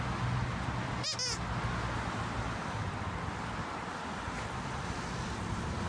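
A dog's squeaky toy squeaked twice in quick succession about a second in, a short high-pitched double squeak, over a steady low traffic hum.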